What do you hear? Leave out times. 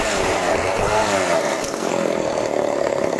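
Two-stroke petrol chainsaw running at full throttle, ripping lengthwise through a mahogany plank, its pitch wavering slightly under load.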